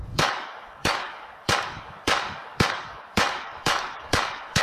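Glock 44 .22 LR pistol fired in quick, steady succession: nine sharp shots about half a second to two-thirds of a second apart, each with a short ringing tail.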